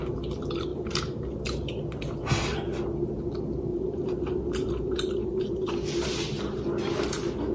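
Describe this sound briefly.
A person chewing and biting chicken off the bone, with irregular soft crunches and mouth clicks, over a steady low hum.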